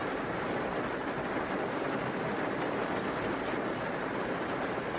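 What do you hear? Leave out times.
Heavy rain falling on a car's roof and windshield, heard from inside the car as a steady, even hiss.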